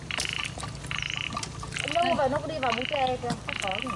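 A frog calling over and over, short buzzy calls repeated evenly a little more than once a second, five in all. A single sharp click comes just after the start, and women's voices join in the second half.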